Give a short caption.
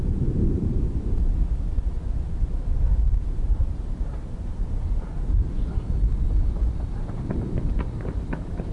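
Wind buffeting the microphone, a steady low rumble, with leaves rustling close by.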